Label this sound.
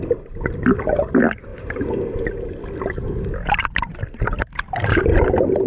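water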